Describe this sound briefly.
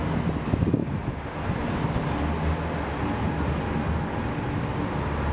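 City street traffic noise around an open-top double-decker tour bus.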